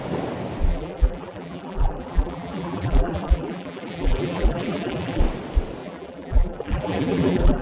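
A slow heartbeat, deep paired lub-dub thumps repeating a little slower than once a second, over a soft wash of ocean surf that swells and ebbs.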